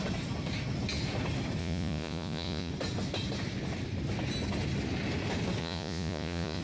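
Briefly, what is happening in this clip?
Freight train of gondola cars rolling steadily past: a continuous low rumble of steel wheels on the rails, with frequent clicks and clanks as the wheels pass over the rail joints.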